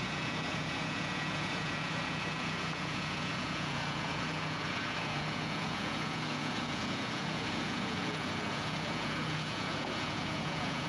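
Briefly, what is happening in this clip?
Norwood Frontier OS-27 manual bandsaw mill's gas engine running steadily at speed, with a constant low hum.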